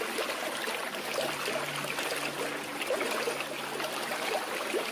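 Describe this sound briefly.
Flowing water, a steady babbling and trickling like a stream running over rocks.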